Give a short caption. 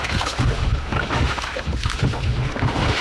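Water splashing and lapping around a small rowed dinghy, with irregular knocks from the boat and its oars. A low rumble of wind noise runs underneath.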